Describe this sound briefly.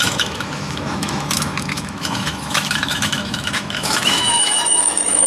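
Busy clatter of small clinks and knocks.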